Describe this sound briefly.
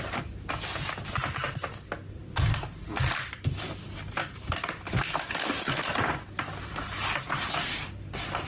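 Crinkling and crackling of a plastic blister pack on a cardboard backing card as it is handled and flexed, with many quick taps and clicks.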